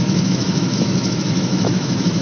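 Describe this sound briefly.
Ford Tri-Motor's wing-mounted radial engine idling with its propeller turning slowly as the plane taxis, close up from the cabin: a steady, low drone.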